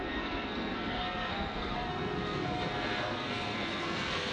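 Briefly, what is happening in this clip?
Jet engines of a four-engined Airbus A340 airliner at take-off power as it climbs out and passes overhead: a steady loud rush with a buzzing whine of fan tones.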